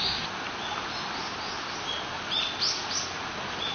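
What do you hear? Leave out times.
Small birds chirping with short, high calls over steady outdoor background noise.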